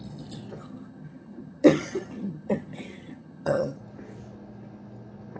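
A person burping after gulping fizzy soda: one loud burp about one and a half seconds in, followed by a few shorter sounds and another burp nearly two seconds later.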